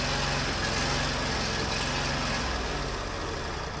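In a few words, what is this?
lawn mower engine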